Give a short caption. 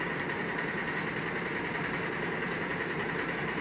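Single-tube fabric reversing machine running with a steady mechanical hum and hiss.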